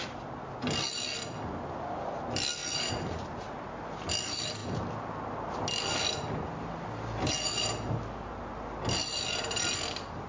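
Ratchet turning the screw of a C-clamp ball joint press in short strokes, a burst of metallic clicking about every one and a half seconds, as a new upper ball joint is pressed into a Ford F250 steering knuckle. It is going in smoothly.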